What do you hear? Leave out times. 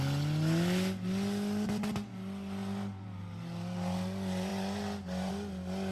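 Off-road vehicle's engine revving hard.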